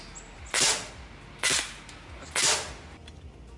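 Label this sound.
airsoft pistol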